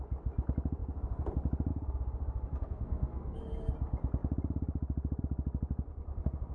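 Royal Enfield single-cylinder engine with an aftermarket silencer, running at low revs with a loud, uneven string of exhaust thumps as the bike pulls away slowly. Since the crash it keeps stalling and only runs normally above a certain rpm. A brief high tone sounds a little past halfway.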